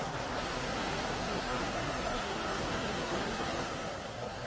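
Steady rush of flowing river water, an even hiss that eases slightly near the end.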